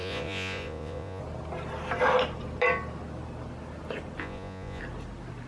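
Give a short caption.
Eating stew with a wooden spoon from a heavy pot.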